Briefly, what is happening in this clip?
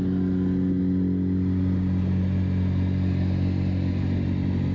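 Volvo EC220E excavator's diesel engine running steadily while the machine digs, heard from inside the cab.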